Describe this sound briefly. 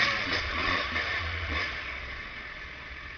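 Dirt bike engine running and revving up and down as the bike rides over a rough trail, heard from a helmet-mounted camera with wind rumble on the microphone.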